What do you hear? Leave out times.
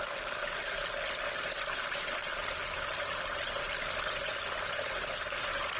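Steady rain falling, heard as an even hiss through a trail camera's microphone.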